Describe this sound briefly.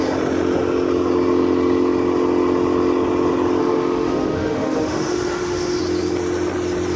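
Yamaha 9.9 hp four-stroke outboard running steadily under way, its two-cylinder engine note holding an even pitch.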